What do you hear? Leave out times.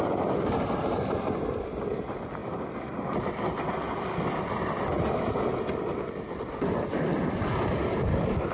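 Upgraded Kayo EA110 electric quad sliding in circles on loose dirt: tyres scrabbling and spraying gravel, mixed with wind buffeting the microphone.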